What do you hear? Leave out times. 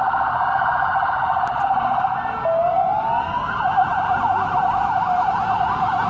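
Police and emergency-vehicle sirens.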